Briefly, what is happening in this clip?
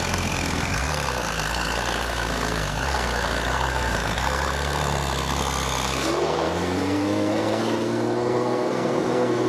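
Gemballa-tuned Porsche twin-turbo engines running at low revs, in short clips that change abruptly.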